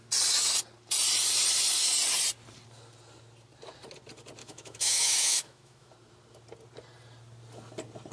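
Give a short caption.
Aerosol can sprayed onto a seized carburetor choke to free it up.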